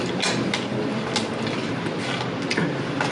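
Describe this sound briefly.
Close-miked eating sounds: crisp clicks and smacks of chewing a fried apple pie and handling its crust.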